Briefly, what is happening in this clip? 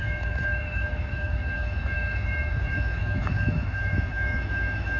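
Railroad grade-crossing warning bell ringing steadily over the low rumble of an approaching freight train's diesel locomotives, the rumble growing louder as the train nears.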